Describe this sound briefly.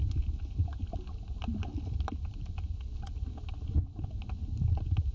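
Underwater reef ambience recorded in the water: a low, uneven rumble of water movement with scattered sharp clicks and crackles throughout.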